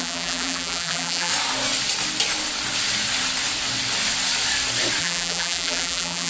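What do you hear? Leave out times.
Chopped onions and ginger-garlic paste sizzling as they fry in oil in a steel kadai, with a steel spatula scraping and clinking against the pan as they are stirred.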